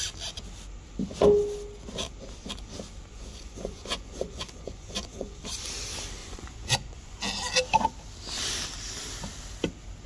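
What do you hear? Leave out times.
Hands handling a car's plastic fuel filler door and its surround: rubbing and light ticking.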